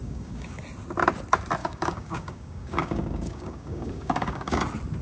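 A run of irregular sharp clicks and knocks close to the microphone, starting about a second in and bunching near the end, over a low steady rumble.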